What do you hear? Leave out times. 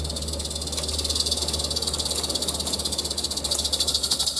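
Roundhouse live steam garden-railway locomotive running under steam with a train.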